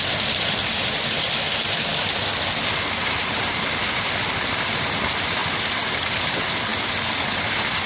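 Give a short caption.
A small waterfall splashing steadily down over rock, a constant even rush of falling water.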